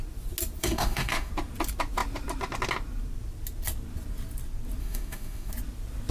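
Kapton tape crackling in a quick run of sharp clicks for about two seconds as it is peeled and stuck down over the circuit-board pins. A few faint ticks follow as the tape is worked down with a hobby knife.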